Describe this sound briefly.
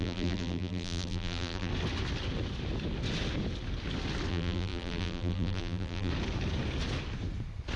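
Electric mountain bike ridden down a wet, muddy trail: wind buffeting the microphone over the continuous rattle of the bike and its tyres on the rough ground, with frequent sharp knocks from bumps.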